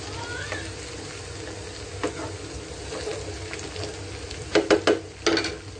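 Sliced onions sizzling in hot oil in a nonstick frying pan as they brown, stirred with a wooden spatula. A few sharp knocks and scrapes stand out about four and a half seconds in and again near the end.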